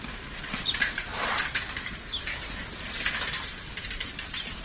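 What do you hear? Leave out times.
Cloth rustling and scraping in a steel basin as rice flour is worked by hand.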